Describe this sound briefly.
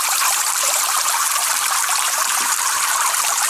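Running water spilling steadily over a low ledge into a small pool: a continuous trickling splash with no pauses.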